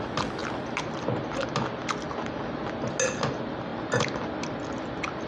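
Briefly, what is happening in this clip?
A metal fork scraping and tapping on a plate while picking through food.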